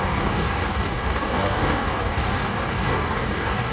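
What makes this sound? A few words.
cow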